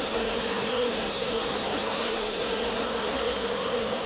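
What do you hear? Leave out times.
Craftsman 1700 max PSI electric pressure washer spraying through its gentlest nozzle.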